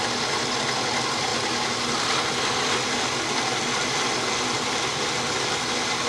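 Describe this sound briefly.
Homemade lathe driven by an industrial electric drill, running steadily with an even motor hum while a hand-held tool scrapes a spinning white plastic bobbin.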